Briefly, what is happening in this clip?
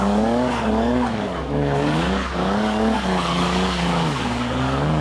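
Car engine revving hard, its pitch rising and falling again and again as the throttle is worked, over tyre noise.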